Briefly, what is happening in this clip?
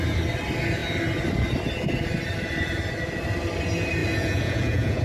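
Double-stack intermodal freight cars rolling past on steel wheels: a steady rumble and clatter from the rails.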